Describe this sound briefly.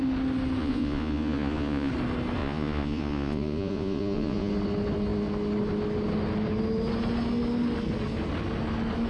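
Motorcycle engine running at road speed under heavy wind rush on the bike-mounted camera's microphone.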